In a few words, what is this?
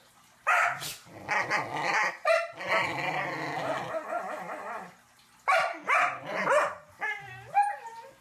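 dog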